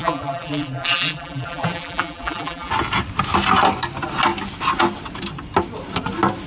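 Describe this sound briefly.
Small plastic and metal parts of an opened tankless water heater clicking and rattling as it is taken apart by hand.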